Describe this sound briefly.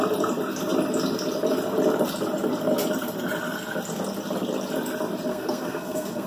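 Non-alcoholic mead pouring steadily from a glass jug through a funnel into a glass swing-top bottle as the bottle fills.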